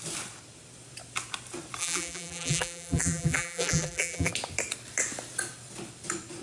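Plastic marker clicking as it is handled and uncapped: a quick, uneven string of sharp clicks, with a few dull knocks in the middle.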